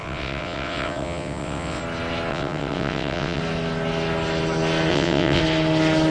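Engine and propeller of a radio-controlled scale Zero fighter running steadily in flight, a droning hum that grows louder as the plane comes closer overhead.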